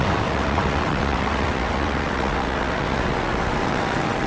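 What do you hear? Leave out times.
City street traffic.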